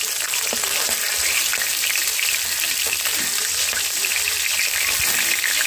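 Catla fish heads frying in hot mustard oil in a kadai, the oil sizzling with a dense crackle. A few light utensil knocks come through as the fried heads are lifted out.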